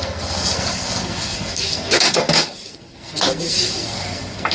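Carrom striker shot: a quick cluster of sharp clacks about one and a half seconds in as the striker hits the carrom men and they knock against each other and the board's frame, then a few single clicks afterwards.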